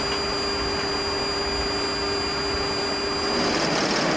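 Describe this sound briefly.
Airbus A330-200 cockpit: a quiet, steady hum with a thin high whine.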